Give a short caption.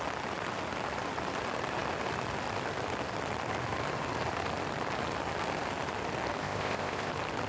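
Heavy rain pouring steadily onto a paved road, with vehicles driving past through the water on it.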